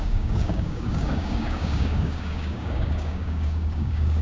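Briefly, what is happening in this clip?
Steady low rumble of a ride on a Doppelmayr six-seat chairlift.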